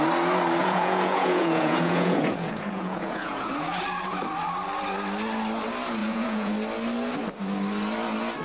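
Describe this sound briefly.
Ford Escort RS Cosworth Group A rally cars, turbocharged four-cylinders with anti-lag, revving hard through corners, the engine pitch rising and falling through the gears, with tyres skidding on the tarmac.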